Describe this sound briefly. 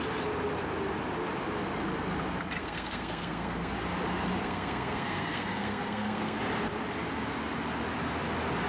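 Street traffic with trolleybuses and cars passing close by: a steady mix of engine and tyre noise.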